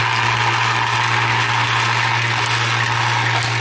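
Laser-cut plywood vibration coin sorter running: a steady low buzz from the vibrating machine, with coins rattling and clicking on the wooden tray and rail.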